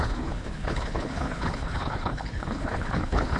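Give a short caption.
Wind rushing over the camera microphone and a mountain bike's tyres rolling fast over a dry dirt trail, with many short knocks and rattles from the bike over bumps and rocks.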